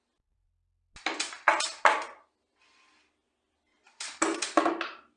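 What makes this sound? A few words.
toy gun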